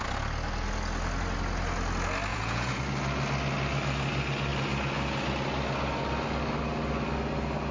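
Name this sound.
tractor engine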